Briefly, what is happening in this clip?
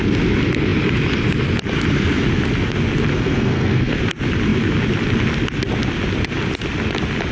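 Thunderstorm wind buffeting the microphone, with rain and a heavy, steady low rumble.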